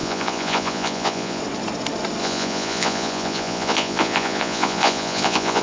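Light plastic clicks of TI-84 graphing-calculator keys being pressed to call up and run a BASIC program: a few scattered presses, then a quicker run of clicks about three and a half to five and a half seconds in.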